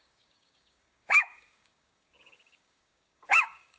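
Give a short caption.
A dog barking off and on.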